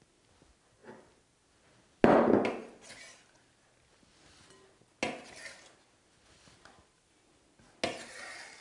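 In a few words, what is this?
knife chopping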